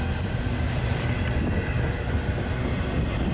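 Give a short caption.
Double-stack intermodal freight train's container cars rolling past on the rails, a steady low rumble of wheels and cars.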